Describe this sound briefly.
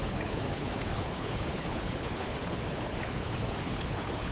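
Steady rushing outdoor noise.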